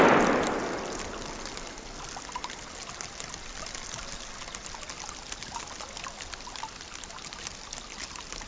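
Shallow water trickling and splashing along a concrete drainage channel, a faint steady flow with small scattered drips. Right at the start a sudden loud rush cuts in and fades away over about a second and a half.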